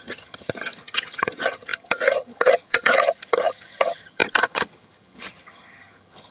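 Crunching, tapping and clattering of food and utensils: a busy run of sharp clicks and crackly scrapes that thins out about five seconds in.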